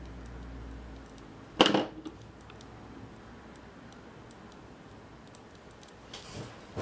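Small plastic gear assembly from a camcorder tape mechanism being handled in the fingers: light clicks and ticks, with one sharp clack about one and a half seconds in and a duller knock with rustling near the end.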